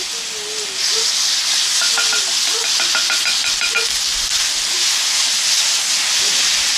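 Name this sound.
frying food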